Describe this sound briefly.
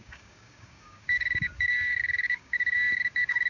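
Handheld metal-detecting pinpointer probing the soil of a dug hole. It gives a couple of short high beeps.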